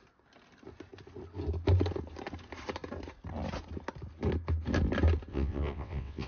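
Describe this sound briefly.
Rubber bladder of a hydraulic accumulator crumpling and rubbing as it is folded and pushed by hand into the tank's flange opening, with irregular handling knocks.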